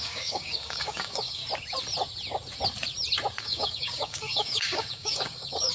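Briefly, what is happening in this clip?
Poultry flock at feeding: constant rapid high-pitched peeping from young birds, with clucking calls mixed in and a couple of sharp knocks.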